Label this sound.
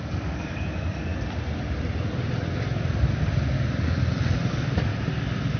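road traffic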